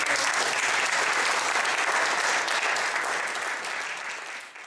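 Audience applauding, many hands clapping at once, fading out near the end.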